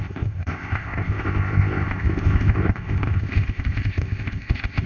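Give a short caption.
Mountain bike ridden fast down a rocky forest trail: a steady rumble of tyres and wind on the microphone, broken by frequent knocks and rattles as the bike hits rocks and roots.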